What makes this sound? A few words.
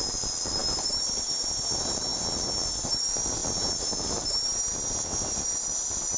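angle grinder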